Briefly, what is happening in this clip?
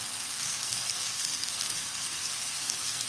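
Lamb chops searing in oil in a cast-iron skillet: a steady, even sizzle.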